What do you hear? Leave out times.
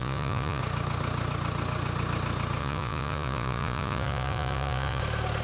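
Case 580E backhoe's engine running steadily as the bucket hoists a rope.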